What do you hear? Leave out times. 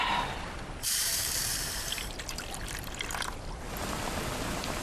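Granulated white sugar poured into a pan.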